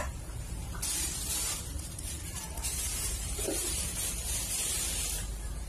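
Bitter-gourd sambal simmering in a frying pan on the stove, hissing and sizzling in uneven spells over a steady low hum.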